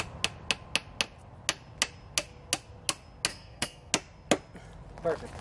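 Hammer driving a nail into wood, a steady run of strikes at about three a second that stops about four and a half seconds in.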